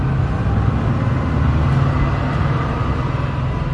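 A steady low machine hum, even throughout, with no clear knocks or splashes.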